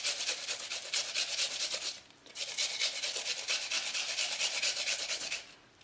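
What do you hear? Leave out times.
Peeled onion rubbed fast back and forth across a flat stainless-steel hand grater: a steady scraping rasp, broken by four short pauses.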